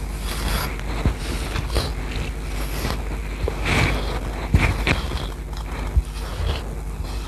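Hair rustling as a wide-tooth comb and fingers work through loose curls close to a clip-on microphone, with scattered soft knocks. The sharpest knocks come about four and a half seconds in.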